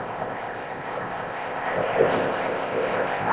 Soundscapes > Other
Windchimes and a passing commercial jet recorded from my condo's deck. Audio was then "doctored" in AVS Audio editor with echo and flanging ("chaos setting") effects. The result has an "outer space" sci-fi sound. It also sounds like something early Pink Floyd would do.